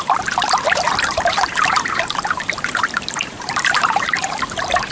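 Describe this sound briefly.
Flowing water trickling and babbling steadily, an unbroken run of small splashes and gurgles.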